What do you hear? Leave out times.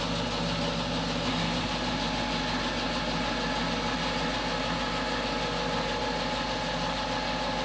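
A bandsaw running steadily while a walnut board clamped on a sliding sled is fed through the blade to cut a slot.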